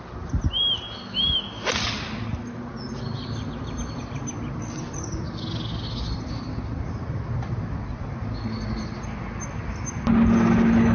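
A golf iron striking the ball once, a single sharp crack about one and a half seconds in, with small birds chirping in the background. Near the end a louder low steady hum comes in.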